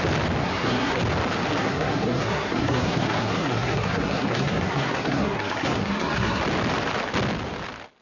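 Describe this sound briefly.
Firecrackers going off in rapid succession, a dense continuous crackle of bangs.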